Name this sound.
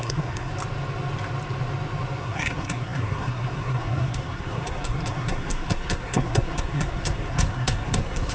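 kitchen utensils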